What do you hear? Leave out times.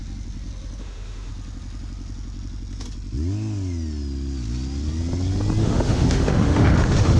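Motorcycle engine slowing to a steady idle as wind noise on the microphone dies away.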